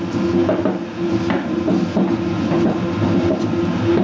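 Commercial dough mixer running as it kneads bread dough: a steady motor hum with irregular knocks as the heavy dough turns and hits the bowl.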